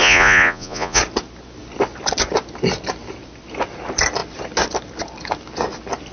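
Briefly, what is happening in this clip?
Close mouth sounds of chewing boiled octopus tentacle: a run of faint wet clicks and smacks.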